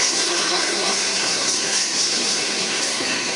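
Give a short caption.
BNSF freight train's diesel locomotive air horn sounding a chord in several long blasts.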